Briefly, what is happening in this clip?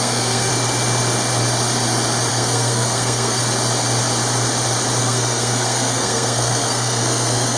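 Surgical smoke evacuator running during CO2 laser ablation of a skin growth.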